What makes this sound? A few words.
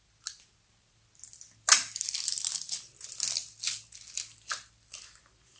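scissors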